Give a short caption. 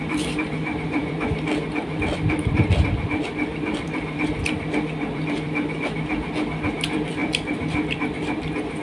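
Eating by hand from a steel plate: scattered soft clicks and smacks of fingers mixing rice and curry and of chewing.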